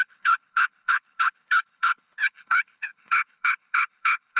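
Primos Bamboozled bamboo pot call with a glass surface, worked with a bamboo striker, running a long even series of hen turkey yelps, about three a second. The yelps are really raspy.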